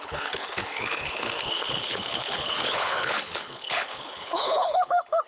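RC buggy's electric motor whining, rising in pitch as it speeds up for about three seconds, then a short loud burst. About a second later a sharp knock comes as the buggy lands from a ramp jump, followed by a brief voiced exclamation.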